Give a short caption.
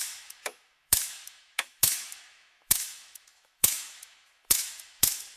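PTR Archon Type B Gen 2 9mm pistol firing about eleven suppressed shots of 147-grain ammunition through an AB Suppressor Raptor F4L carbine can.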